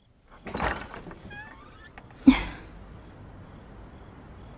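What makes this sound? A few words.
thud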